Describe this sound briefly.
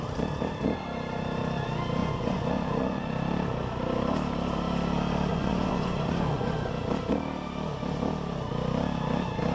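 Dirt bike engine running under way on a trail, its revs rising and falling with the throttle.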